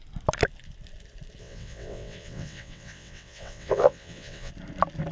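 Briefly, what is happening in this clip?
Water moving and gurgling around a camera held underwater, broken by several sharp clicks.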